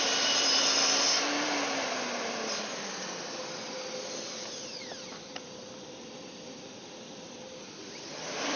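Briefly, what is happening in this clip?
Evolution sliding mitre saw making two cuts through pine board. Each time the motor spins up with a rising whine.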